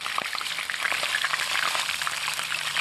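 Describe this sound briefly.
Whole trout frying in hot oil in a frying pan on a portable camp stove.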